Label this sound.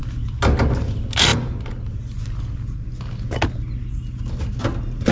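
cordless drill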